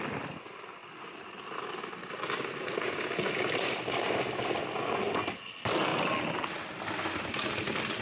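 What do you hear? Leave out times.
Mountain bikes descending a rocky trail: tyres crunching over stones and loose gravel, with frame and drivetrain clattering. It swells loud several times as riders pass close by.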